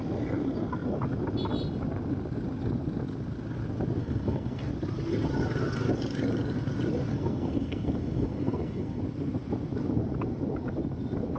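Steady motorbike riding noise: a small engine running under a rush of wind on the microphone, with other motorbikes passing close by.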